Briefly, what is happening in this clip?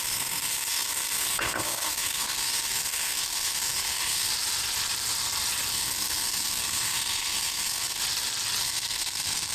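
Butter sizzling in a hot cast-iron skillet.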